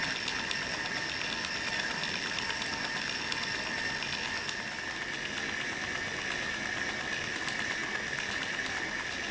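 Motor-driven hinge exerciser running: a small electric gear motor works a linkage that swings a tight brass hinge back and forth to loosen it. It makes a steady mechanical noise with a thin high whine and faint ticks.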